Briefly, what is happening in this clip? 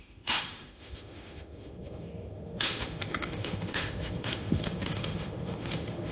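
Plastic parts of a multi-piece OtterBox phone case clicking and snapping as they are handled and fitted together.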